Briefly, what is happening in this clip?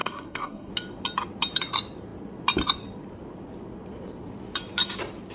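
Metal spoon clinking against a ceramic bowl while eating: scattered clusters of light, sharp clinks.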